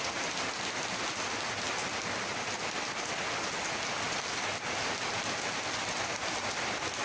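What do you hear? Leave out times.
Heavy rain pouring steadily, a dense even hiss of rain falling on the ground, roofs and foliage.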